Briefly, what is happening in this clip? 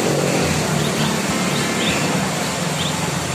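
Train running along the track, heard from on board: a steady low rumble with a faint hum, and a few faint short high chirps.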